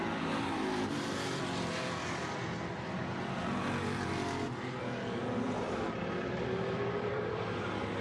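Several street stock race cars' engines running together on the track, their pitch rising and falling as cars pass.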